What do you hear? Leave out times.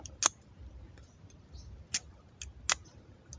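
Sharp metallic clicks and snips of a small hand tool being worked close by, about twenty of them at uneven intervals.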